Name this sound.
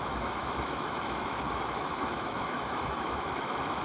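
gas stove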